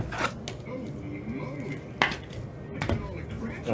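Trading cards and plastic card holders being handled on a table: a few sharp clicks and taps, the loudest about two seconds in.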